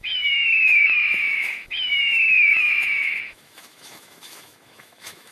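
Two loud, long calls from an animal up in the forest canopy, back to back and each about a second and a half long, with a slight fall in pitch inside each call; soft rustles and steps on leaf litter follow.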